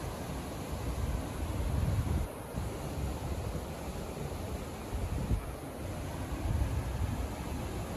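A small mountain waterfall rushing steadily down a granite cascade into the creek, with a few low rumbles on the microphone.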